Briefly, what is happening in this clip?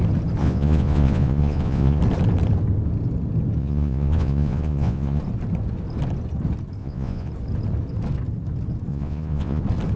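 Cabin noise of a Nissan NV200 van driving on a narrow mountain road: a steady rumble of engine and tyres.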